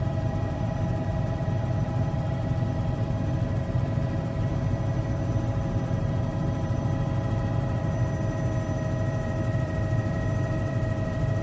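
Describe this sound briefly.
Helicopter cabin noise in flight: a steady, loud drone from the rotor and engine, with several steady whining tones held above it.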